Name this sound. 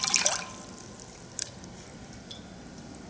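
pouring water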